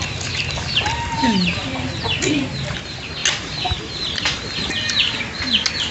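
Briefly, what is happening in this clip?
Chickens clucking.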